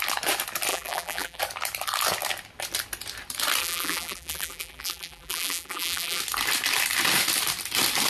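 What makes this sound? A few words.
plastic wrapping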